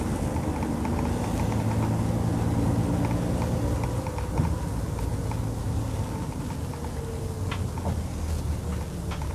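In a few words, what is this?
vehicle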